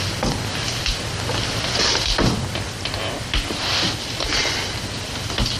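A few scattered soft knocks and rustles from people moving about a room, most likely footsteps and clothing, the clearest about halfway through. They sit over the steady hiss and hum of an old TV soundtrack.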